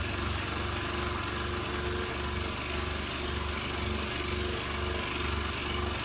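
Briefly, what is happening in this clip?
Electric scroll saw running steadily, its omnidirectional spiral blade cutting a curved S-shaped line through a 20 mm block of fir.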